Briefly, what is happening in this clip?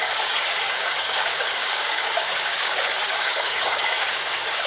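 Waterfall: water pouring and splashing in a steady, even rush, mostly high hiss with almost no low rumble.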